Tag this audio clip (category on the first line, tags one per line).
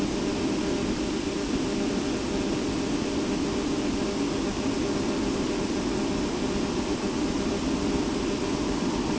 Soundscapes > Nature
alice-holt-forest
artistic-intervention
data-to-sound
Dendrophone
field-recording
natural-soundscape
nature
phenological-recording
sound-installation
soundscape
weather-data